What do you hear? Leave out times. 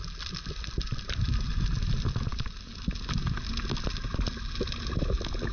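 Muffled underwater water noise picked up through a camera housing: a deep rumble with many small clicks and knocks.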